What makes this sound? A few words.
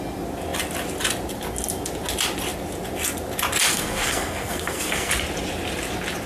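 bouquet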